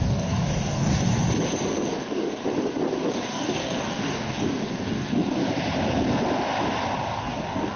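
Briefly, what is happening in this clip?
Jet engines of an Airbus A340-300 airliner running during its landing rollout, a continuous rushing roar that grows steadily louder as the four-engined jet rolls past.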